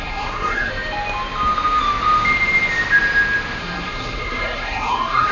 Linsen N. Rd., Taipei City - walking on the road
walking on the road, Through a variety of different shops, Walking towards the south direction
Please turn up the volume a little
Binaural recordings, Sony PCM D100 + Soundman OKM II